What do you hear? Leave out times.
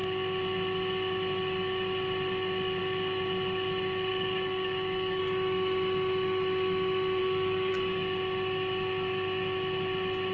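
A valve radio's loudspeaker sounding a steady test tone from the signal generator, with mains hum under it.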